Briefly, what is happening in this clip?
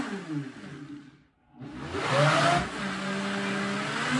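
High-powered countertop blender blending a thick coconut-almond yogurt mix. The motor pitch climbs, rises further and drops back.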